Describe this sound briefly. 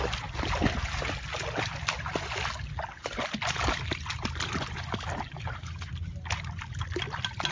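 Shallow water trickling and splashing in a flooded ditch, with feet wading through it and scattered short splashes.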